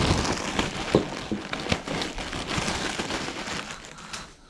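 Clear plastic packaging bag crinkling and crackling as it is pulled open by hand and a nylon leg holster is drawn out, dying down shortly before the end.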